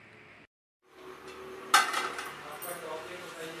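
Stainless-steel thali plate and bowl clinking and knocking as a meal plate is set, with one sharp clink about two seconds in that rings on briefly. A short break of dead silence comes about a second in.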